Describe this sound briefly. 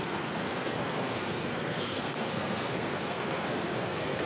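Stream water rushing steadily over rocks below a small waterfall.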